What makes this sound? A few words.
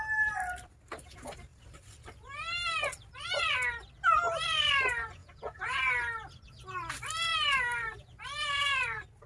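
cat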